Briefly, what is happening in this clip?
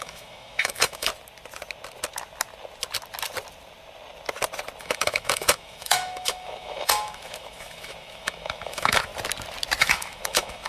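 Clicks of the slide switches and buttons on a vintage radio and cassette recorder: scattered sharp clicks.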